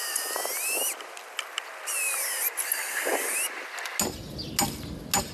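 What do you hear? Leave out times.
Cordless drill running in short bursts while working on wooden poles.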